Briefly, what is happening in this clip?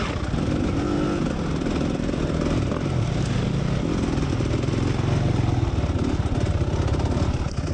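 Enduro motorcycle engine running under constantly changing throttle, its pitch rising and falling over and over.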